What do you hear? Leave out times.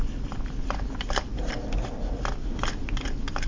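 Small Phillips screws being backed out of a padlock's metal housing with a screwdriver: irregular light metallic clicks and ticks, now and then a louder tap.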